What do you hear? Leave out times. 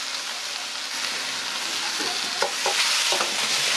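Vegetables and noodles sizzling in a hot wok while being stir-fried, with a metal ladle scraping and clinking against the pan. The sizzling surges louder a few times.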